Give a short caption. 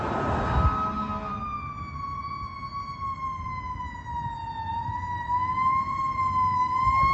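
Fire engine siren wailing in a slow rise and fall of pitch, growing louder as the 2006 Seagrave Marauder II pumper approaches and passes.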